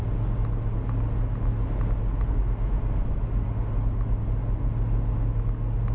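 Older car driving at a steady speed, heard from inside the cabin: a steady low engine drone mixed with road noise.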